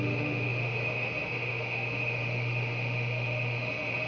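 A strummed guitar chord dies away in the first half second, leaving a steady hiss and low electrical hum from the recording.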